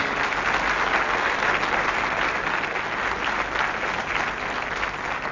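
Audience applauding, starting as the orchestra's final chord ends and slowly easing off.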